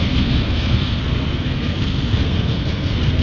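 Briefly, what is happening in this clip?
Double-stack intermodal container train rolling steadily past: the continuous noise of its well cars' wheels running on the rails.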